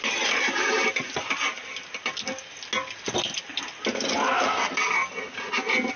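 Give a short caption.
Deep-fried potato chunks being dropped into a stainless-steel bowl, with a metal spoon clinking and knocking against the steel several times. A hiss of frying oil runs underneath.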